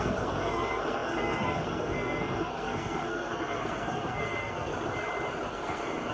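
Brandt road-rail truck's backup alarm beeping steadily, about three beeps every two seconds, over a steady rumble of the truck and its train, fading slightly as it backs away.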